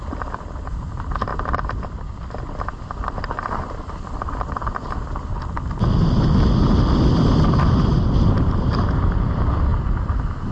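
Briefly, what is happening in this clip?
Mountain bike riding fast down a rocky dirt trail: wind buffeting the camera microphone and tyres rolling over dirt and stones, with scattered sharp knocks and rattles from the bike over bumps.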